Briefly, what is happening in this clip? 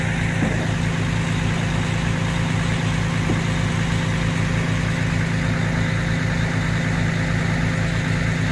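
Heavy truck's diesel engine idling.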